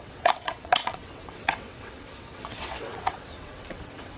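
Wooden chopsticks clicking against a glass jar and a ceramic bowl as sticky shredded papaya pickle is scraped out and lifted. There are several sharp clicks in the first two seconds and a single one a little after three seconds.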